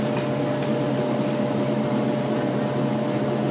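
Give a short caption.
Steady hum of aquarium equipment.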